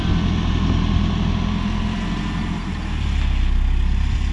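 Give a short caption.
Suzuki Jimny's engine running as the car pulls away slowly across sand.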